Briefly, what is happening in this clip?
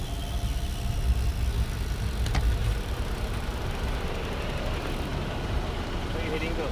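Wind buffeting and road rumble on a bicycle-mounted action camera while a road bike rides at speed.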